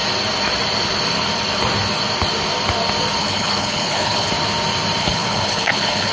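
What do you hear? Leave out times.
Steady hiss and rumble of a lidded pan of mutton curry simmering on a gas burner.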